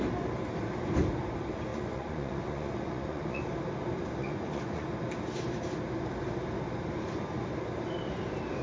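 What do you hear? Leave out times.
Electric commuter train running, a steady rumble of wheels and motors.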